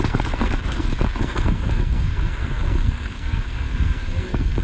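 Wind buffeting the microphone of a camera on a mountain bike riding fast down a dirt singletrack. The low rush of wind is steady, mixed with frequent clattering knocks and rattles as the bike runs over rough ground.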